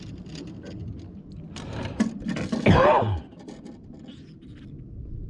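Light knocks and scrapes as a small hooked fish is handled over a wooden boat's plank deck, with a short, loud human grunt about two and a half seconds in that drops in pitch.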